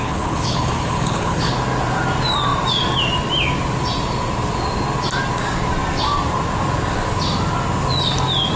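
Wild birdsong in the background: a small bird sings a short phrase of notes stepping downward, twice, about five and a half seconds apart, among repeated short high chirps. A steady faint hum runs underneath.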